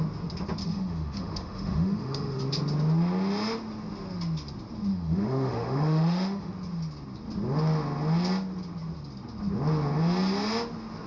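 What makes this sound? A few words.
car engine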